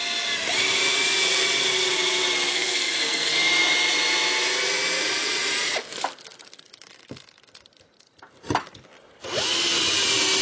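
Craftsman cordless drill boring pilot holes through drywall into a wooden stud for lag bolts: the motor winds up with a rising whine and runs steadily for about six seconds, stops, gives a short blip or two, then runs steadily again near the end.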